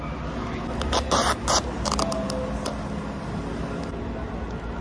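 A few short crackling, scraping noises, a little over a second in, as a plastic drink cup and its packaging are handled, over a steady low hum.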